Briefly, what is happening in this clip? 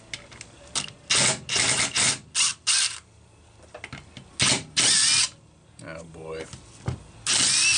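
Cordless DeWalt drill-driver running in short bursts to back screws out of a chainsaw's housing.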